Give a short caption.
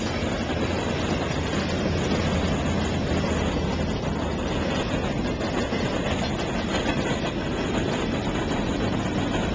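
Freight train cars, autoracks and tank cars, rolling steadily past on the rails: continuous loud wheel-and-track noise with no let-up.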